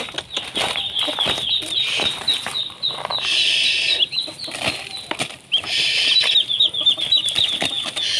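Muscovy ducklings peeping continuously, a fast stream of short high chirps, each sliding down in pitch. Brief rustling three times, about a third of the way in, past the middle and near the end.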